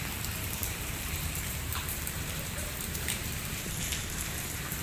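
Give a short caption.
Steady rain falling, with scattered sharp drips ticking at irregular moments.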